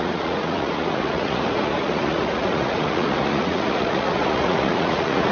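Steady rushing of flowing water in a concrete sewer tunnel, growing slightly louder.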